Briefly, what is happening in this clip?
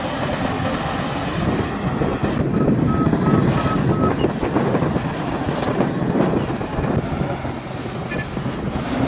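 Heavy diesel engines running.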